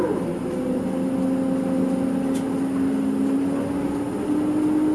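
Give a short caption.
Isuzu Erga Mio city bus's diesel engine heard from inside the cabin, pulling away and accelerating.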